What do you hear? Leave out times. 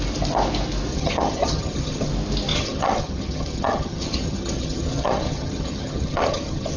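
Kitchen knife cutting a tomato on a plastic cutting board: a sharp knock each time the blade meets the board, about seven at uneven spacing, over a faint steady hiss.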